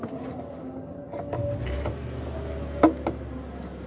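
Plastic air-cleaner housing and intake duct being handled and pressed into place: scattered light knocks and rustles, with one sharp click about three seconds in. A low steady hum runs under it from about two seconds in.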